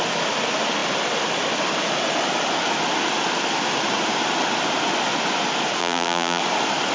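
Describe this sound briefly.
Shallow rocky stream running over small cascades: a steady, even rush of water.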